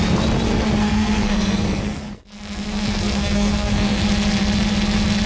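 3DR Solo quadcopter's electric motors and propellers humming steadily, with a slight drop in pitch just after the start as the motors change speed. The sound cuts out briefly a little over two seconds in, then fades back in.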